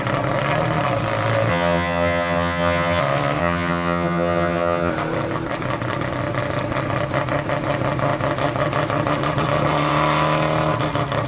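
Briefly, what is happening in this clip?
Peripheral-ported Mazda 13B rotary engine running at low speed as the car cruises.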